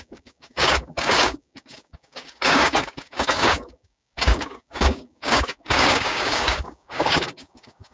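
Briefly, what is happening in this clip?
Irregular knocks, thuds and scraping, some in quick clusters and a few longer scraping stretches, like material being handled and dropped.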